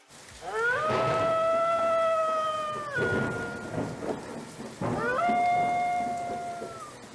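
A wolf howling twice, each howl sweeping up into a long held note and dropping away at its end. Behind it are steady rain and thunder.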